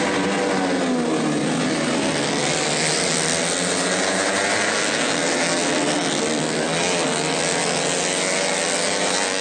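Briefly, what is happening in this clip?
Several 125cc four-stroke underbone racing motorcycles revving hard as they pass in a pack, their engine notes climbing and falling again and again through the gear changes.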